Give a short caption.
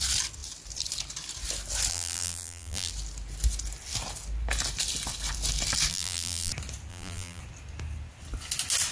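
Dry twigs and sticks snapping and rustling as they are broken and gathered by hand for firewood, with dry leaves crackling underfoot.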